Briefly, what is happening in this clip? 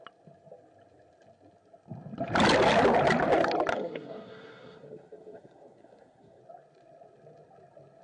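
Scuba diver breathing underwater through a regulator.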